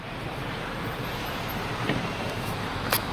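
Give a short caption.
Steady urban street noise of traffic and idling vehicle engines, with a continuous low rumble and a few sharp clicks scattered through.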